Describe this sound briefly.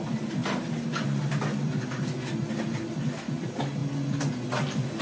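A steady low hum with many short clicks and taps scattered through it.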